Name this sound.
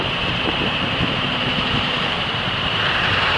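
truck engine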